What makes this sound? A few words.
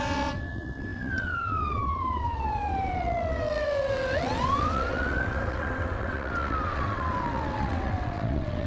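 siren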